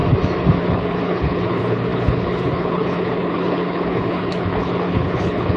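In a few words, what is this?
room hum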